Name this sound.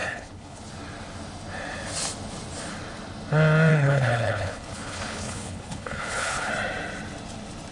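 truck engine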